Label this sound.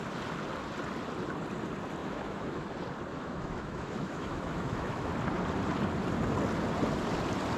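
ocean waves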